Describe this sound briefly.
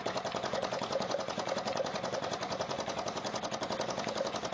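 Self-built model hot-air engine (flame eater) running fast with a rapid, even clatter, driving a belt transmission and line shaft.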